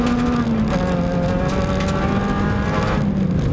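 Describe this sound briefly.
Peugeot 106 rally car's engine heard from inside the cockpit at full stage pace, revving up through the gears with sharp drops at each shift and falling lower under braking for corners, over the constant rumble of gravel under the car.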